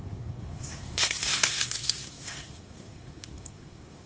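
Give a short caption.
Rustling and crinkling of handled material in two main bursts.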